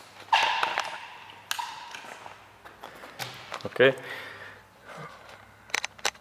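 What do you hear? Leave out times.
A man's voice talking in short stretches.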